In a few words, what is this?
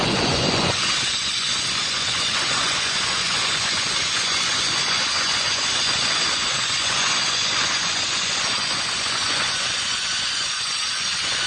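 tile cutter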